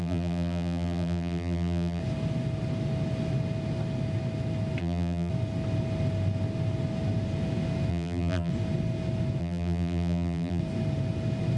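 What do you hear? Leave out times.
Cabin noise inside a Boeing 777-300ER on approach: a steady low rumble of engines and rushing air. A thin, steady whine runs over it.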